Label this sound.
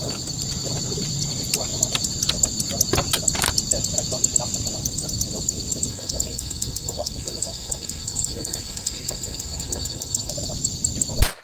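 rifle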